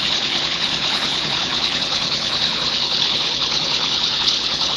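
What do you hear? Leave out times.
Engine-driven drum concrete mixer running steadily, its engine chugging evenly as the drum turns.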